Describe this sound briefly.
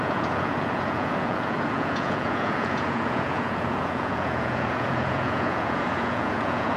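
Peterbilt semi truck's diesel engine running at a low, steady pace as the tractor-trailer rolls slowly, with a constant low hum.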